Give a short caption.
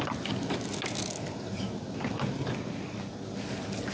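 Scattered light clicks and knocks of a fishing net and its gear being handled aboard a small boat, over a faint steady background.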